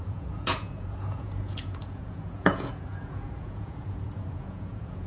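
A serving spoon clinking against a glass baking dish as chocolate sauce is spooned over sliced cake: two sharp clinks about two seconds apart, with a lighter tick between.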